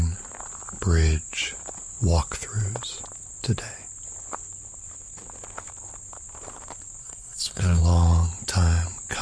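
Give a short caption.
Insects singing in a steady, high-pitched chorus that runs throughout, with a few footsteps crunching on a gravel path.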